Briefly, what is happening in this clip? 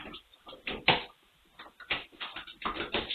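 Eight-week-old Magyar Vizsla puppies scuffling in play.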